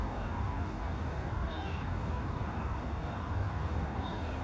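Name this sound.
bird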